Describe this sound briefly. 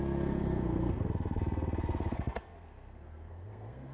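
Enduro dirt bike engine heard from the rider's helmet, revving up and down over and over as it is ridden over rough trail.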